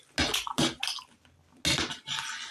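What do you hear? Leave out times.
Close-up eating sounds of momo dumplings and soup: wet chewing and sipping in short bursts.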